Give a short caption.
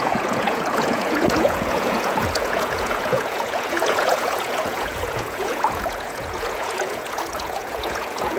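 Fast-flowing muddy floodwater rushing and lapping close by, with splashing from wading through deep water.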